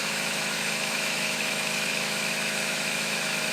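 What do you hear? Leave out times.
3D-printed three-cylinder radial compressed-air engine with a propeller starting as its air valve is opened.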